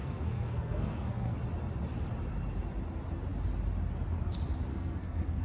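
Street traffic: cars driving past at a crossing over a steady low rumble.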